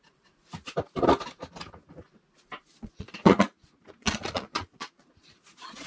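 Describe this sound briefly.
Thin quarter-inch cherry and spalted maple panels handled on a wooden workbench during a clamped glue-up: scattered wooden knocks and thumps.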